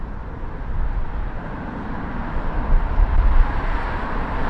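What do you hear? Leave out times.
Road traffic on a city street.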